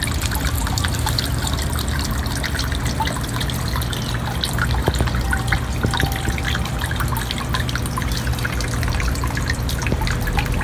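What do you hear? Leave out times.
Water trickling and dripping steadily, over a low rumble.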